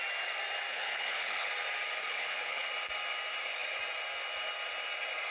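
Handheld hair dryer running steadily, a rush of air with a faint steady whine, blowing over wet acrylic paint to spread it into a bloom. There is one sharp click a little past halfway.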